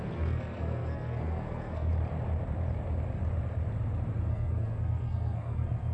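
Steady low outdoor rumble with an even hiss over it and no distinct event.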